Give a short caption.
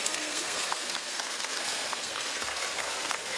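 Steady applause from a crowd of schoolchildren, many hands clapping continuously, with a few voices mixed in.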